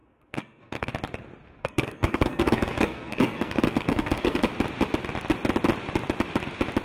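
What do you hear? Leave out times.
Fireworks display.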